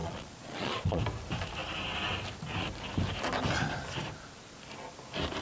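A long lumber board being shifted and pressed against the wooden roof edge, with scraping and several light knocks of wood on wood.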